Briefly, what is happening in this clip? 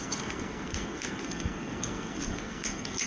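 Irregular small clicks and taps of plastic doll parts and accessories being handled and fitted.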